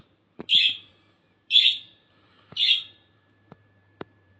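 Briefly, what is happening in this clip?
Budgerigars chirping.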